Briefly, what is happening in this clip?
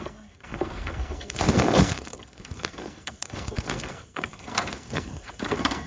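Footsteps on the loose wooden planks of a jetty and raft: irregular thuds and knocks.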